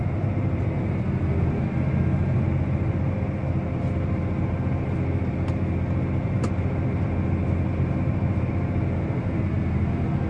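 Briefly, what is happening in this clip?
Diesel engine of a John Deere tractor running steadily while driving across a field, heard from inside the cab as a constant low drone.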